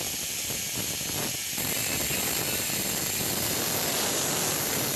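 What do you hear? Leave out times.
Angle grinder with a cutting disc running and cutting through the metal of a tractor mudguard: a loud, continuous grinding whine that shifts slightly as the disc bites.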